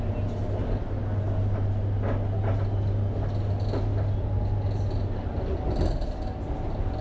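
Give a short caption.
London Overground Class 710 electric train heard from inside the carriage while running between stations: a steady low hum from the wheels and running gear, with scattered clicks and rattles.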